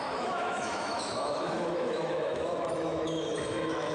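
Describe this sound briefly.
Futsal game sounds in a large sports hall: the ball being kicked and bouncing on the wooden floor, with players' voices calling out, all echoing in the hall.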